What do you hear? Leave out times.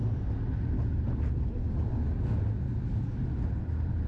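Vekoma Boomerang roller coaster train dropping from its spike and running at speed through its inversions: a steady, loud low rumble of the train on the steel track under heavy wind noise on the ride-mounted microphone.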